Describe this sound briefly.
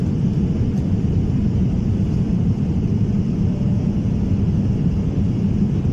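Jet airliner cabin noise in flight: the steady, deep rumble of engines and airflow, even throughout, with no distinct events.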